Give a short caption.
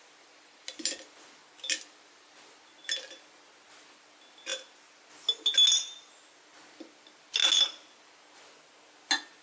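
Metal tweezers setting dried fruit slices into an empty glass mason jar, a light glassy clink each time.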